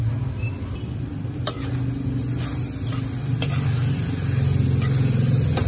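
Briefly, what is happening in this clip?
Pumpkin and beef frying in a wok as they are stirred, the food sizzling over a steady low hum, with a few sharp clicks of the spatula against the pan.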